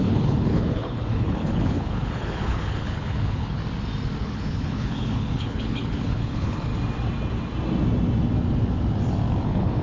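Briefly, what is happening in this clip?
Slow-moving city traffic heard from a motorcycle: a steady low rumble of engines and road noise.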